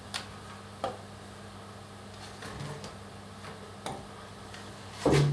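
Scattered light clicks and taps of hands fitting small cable clamps and screws to a milling machine head, over a steady low electrical hum. A louder bump comes near the end as the camera is moved.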